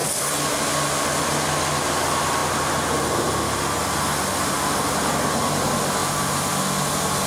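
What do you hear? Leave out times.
Stargate S111 car-wash gantry at work.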